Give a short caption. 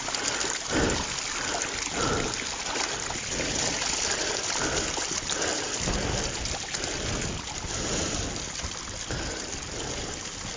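Water trickling and running steadily.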